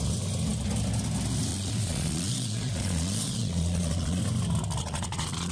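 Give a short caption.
Blown 509 cubic-inch V8 of a 1970 Chevrolet Nova pro street car, topped by a 14-71 supercharger on a tunnel ram, running loud and being revved in short blips again and again as the car moves off.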